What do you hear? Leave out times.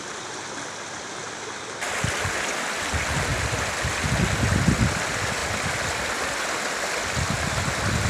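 Shallow water running and babbling over stones and weeds in a small stream and river.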